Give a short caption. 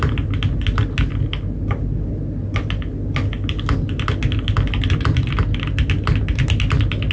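Continuous fast typing on a Mode 65 custom mechanical keyboard with lubed H1 switches, a foam-dampened POM plate and GMK keycaps: a dense, unbroken stream of keystroke clicks.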